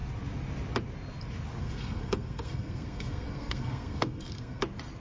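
Irregular sharp clinks, about eight, of a serving utensil and plates knocking against a large steel pulao pot and ceramic plates as rice is scooped out. A steady low rumble of street noise runs underneath.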